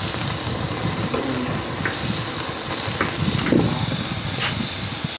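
Ooni Koda pizza oven's propane burner hissing steadily, with a few light ticks and knocks over it. The sound cuts off suddenly near the end.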